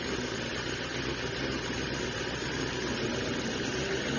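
BMW S1000RR superbike's inline-four engine idling in neutral, heard close up from the bike itself; its pitch begins to rise near the end.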